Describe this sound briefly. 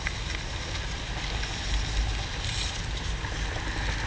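Wind rumbling on the camera microphone.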